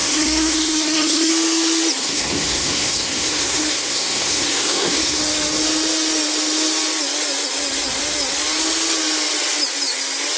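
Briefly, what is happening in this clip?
Electric angle grinder running continuously while it scours rust and grime off a steel frame.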